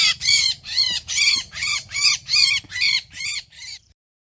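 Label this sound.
myna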